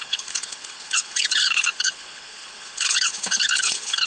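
Plastic stretch wrap on a cardboard box squeaking as it is pulled and peeled off by hand, in short bursts of high squeaks, with a quiet pause in the middle.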